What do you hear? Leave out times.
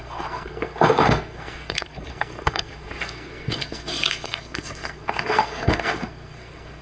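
Small plastic jars clicking and knocking against each other and the cardboard as they are packed into a small cardboard box, with stretches of cardboard and paper rustling.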